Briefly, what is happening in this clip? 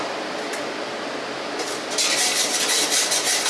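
A brush scrubbing across the wire mesh of a test sieve in rapid, scratchy strokes, in three runs, cleaning retained aggregate out into a steel bowl. A few sharp metal knocks come before and after, as the sieve and bowl are handled and set down.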